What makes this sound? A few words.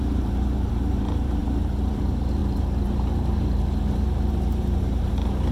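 motorboat engine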